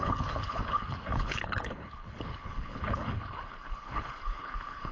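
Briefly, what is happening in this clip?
Shallow seawater sloshing and gurgling around a camera held at the waterline, with irregular low splashes and a steady thin high tone underneath.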